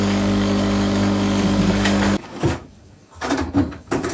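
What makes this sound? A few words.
coffee machine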